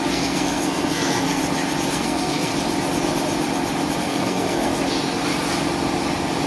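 Pencil shading on paper: soft scratching strokes that come and go, over a steady low electrical hum.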